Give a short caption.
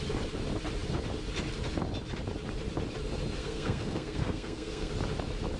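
Copper Range Railroad No. 25 steam locomotive running along the line, heard from the cab: a loud, steady rolling clatter of wheels on track with a continuous rattle of the running gear.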